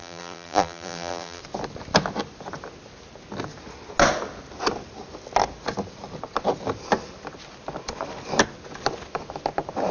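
Plastic door-handle trim on a Nissan Xterra interior door panel being pried loose by hand and trim tool: scattered small clicks and scrapes of plastic, with one sharp snap about three and a half seconds in.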